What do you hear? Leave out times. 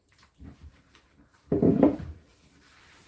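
Gloved hands kneading wet semolina-and-flour bread dough in a large bowl: irregular squishing and rubbing.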